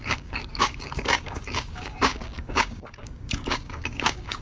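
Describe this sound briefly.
Close-miked eating of Jjapaghetti noodles with green onion kimchi.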